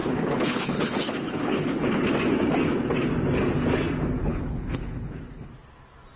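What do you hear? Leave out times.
Passenger train passing close by, its coach wheels clicking rapidly over the rail joints.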